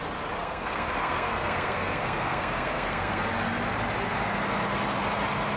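Town-centre street traffic with buses: a steady rush of road and engine noise that starts abruptly, with a low steady hum joining in the second half.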